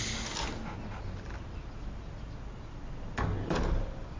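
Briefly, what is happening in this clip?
A door being opened and shut.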